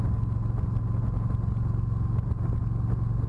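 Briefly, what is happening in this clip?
Motorcycle engine running steadily as the bike cruises along the road, with wind and road noise. The engine note stays even, with no change in speed.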